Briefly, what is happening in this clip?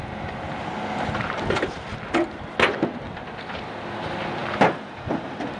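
Scrapyard material handler's engine running steadily as its grapple drags a stripped demolition derby car across a wooden trailer deck and lifts it clear, with repeated metal clanks, knocks and scrapes.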